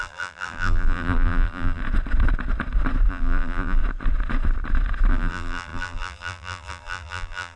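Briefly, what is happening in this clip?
AK-style airsoft electric rifle firing.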